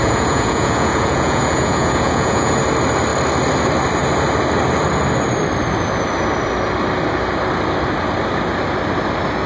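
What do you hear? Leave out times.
Crane truck's engine running steadily, powering the boom as it holds a rooftop HVAC unit in place.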